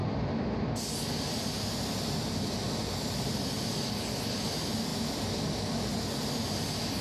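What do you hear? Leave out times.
Steady rumble of a paint booth's ventilation fans.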